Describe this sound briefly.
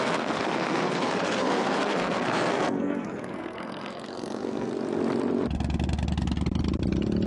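Motorcycle engines revving and running in short stretches that start and stop abruptly.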